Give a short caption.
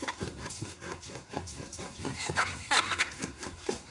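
A puppy clawing and digging at a foam mat, a fast irregular scratching and scraping of its nails on the foam.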